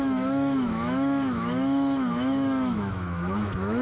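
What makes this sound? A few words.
snowmobile engine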